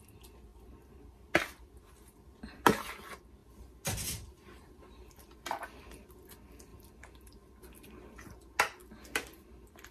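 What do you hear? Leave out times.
Metal spoon scraping and knocking against a mixing bowl and a metal baking pan while a soft bread mixture is spooned out and spread: scattered sharp clicks and short scrapes, irregularly spaced.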